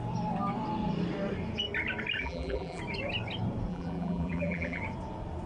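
Caged wild-caught bulbul singing short phrases of bright chirping notes, the loudest about one and a half seconds in and several shorter ones after.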